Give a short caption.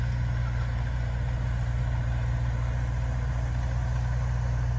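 Heavy diesel engine of earthmoving machinery running steadily at low revs, with three short knocks.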